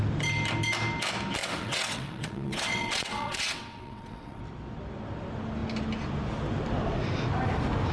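Cordless impact wrench running against a seized exhaust flange bolt; the hum of the hammering stops about half a second in. It is followed by a run of sharp, ringing metal clanks over the next few seconds.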